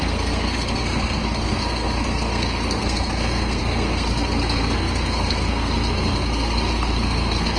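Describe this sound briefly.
A heavy vehicle's engine running steadily, from the tractor that moves the boat's launch trailer.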